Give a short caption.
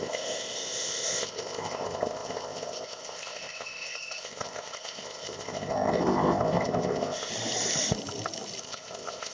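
A scuba diver breathing through a regulator underwater.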